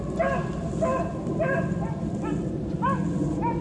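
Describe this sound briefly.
Beagle hounds baying while running a rabbit on its scent trail.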